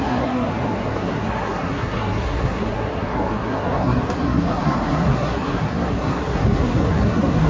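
Steady road traffic noise from cars and buses, a continuous low rumble with faint engine tones in it.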